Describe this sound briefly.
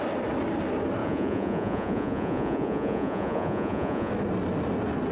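Jet fighter flying past in a display, its engines making a loud, steady rush of jet noise.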